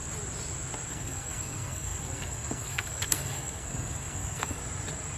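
Steady high-pitched drone of insects, crickets or cicadas, over a low rumble, with a few light clicks about two and a half seconds in.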